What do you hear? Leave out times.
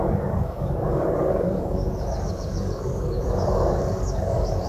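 Outdoor ambience: wind buffeting the microphone with a low, uneven rumble, and small birds singing in the background.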